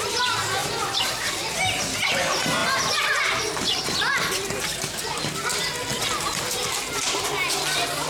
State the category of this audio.
Soundscapes > Other